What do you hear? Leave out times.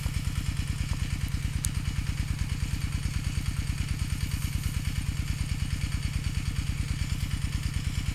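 A small engine idling steadily and faintly, with a fast, even pulsing.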